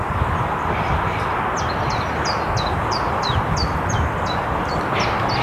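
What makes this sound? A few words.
bird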